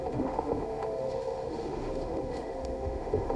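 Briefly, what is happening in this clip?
Muffled water sloshing against a kayak hull, with a steady low hum and a few light knocks and clicks now and then.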